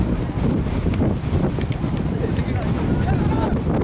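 Wind buffeting the microphone, a dense low rumble throughout, with faint distant shouts from players near the end.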